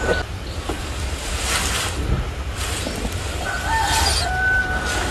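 Chickens calling: a rooster crows from about three and a half seconds in, with shorter fowl calls at the start. Two short rustles come about one and a half seconds in and again near the end.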